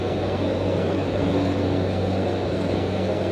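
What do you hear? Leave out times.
X-Air Hanuman ultralight's engine and propeller running steadily in flight, heard from inside the cockpit as a constant drone with rushing air.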